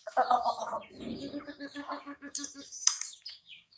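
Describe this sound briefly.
Chickens clucking.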